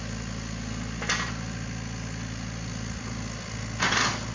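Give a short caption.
SANY SY75 mini excavator's diesel engine running at a steady working speed while it digs and moves soil.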